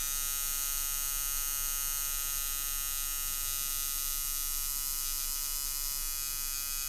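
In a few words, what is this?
tattoo machine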